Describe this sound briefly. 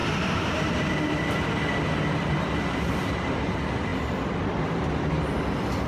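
Southern Class 377 electric multiple unit running alongside the platform: a steady rumble of wheels and traction equipment.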